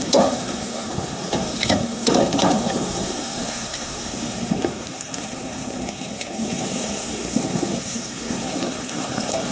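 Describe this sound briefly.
Chicken sizzling on a hot gas barbecue grill as pieces are laid onto the grate.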